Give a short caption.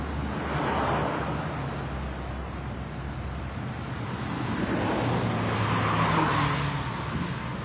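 Road traffic.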